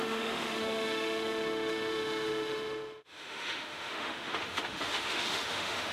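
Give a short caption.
2006 Bayliner 192's MerCruiser 4.3-litre V6 sterndrive running at speed on the water.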